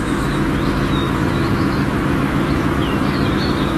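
Outdoor ambience: a steady low hum with a few faint, short bird chirps, about a second in and again about three seconds in.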